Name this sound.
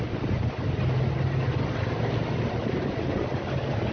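engine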